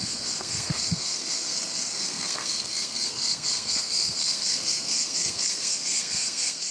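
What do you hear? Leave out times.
A steady chorus of chirping insects, high-pitched and rapidly pulsing.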